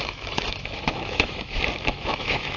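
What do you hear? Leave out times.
Plastic bag crinkling and rustling as it is handled, a dense crackle.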